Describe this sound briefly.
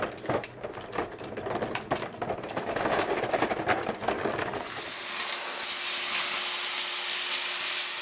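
Rattling and knocking of a Metabo ASR 25 L SC wet/dry vacuum being rolled on its castors over an uneven floor.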